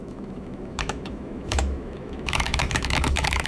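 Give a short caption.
Stock Epomaker MiniCat64 stacked-acrylic mechanical keyboard being typed on, with stock Drop Holy Panda tactile switches, XDA PBT keycaps and dry, unlubed stabilizers. A few separate keypresses come first.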